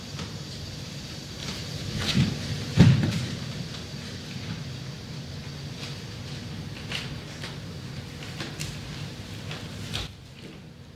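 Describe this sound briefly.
Steady low hum in a theatre, with scattered knocks and thumps from performers moving over the wooden stage set.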